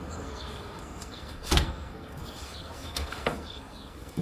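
A sharp knock about one and a half seconds in and a few lighter clicks near the end, over a steady low rumble with faint high chirps.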